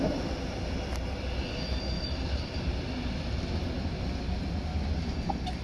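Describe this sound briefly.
Two-car Tatra T3 tram set running over street track, the wheels rumbling on the rails.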